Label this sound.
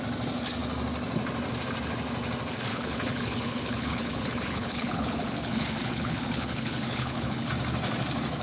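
machinery engine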